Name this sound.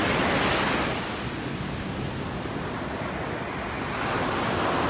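ocean waves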